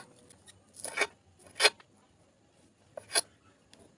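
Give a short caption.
A cleaver-style kitchen knife chopping fresh coriander and spring onions on a marble countertop.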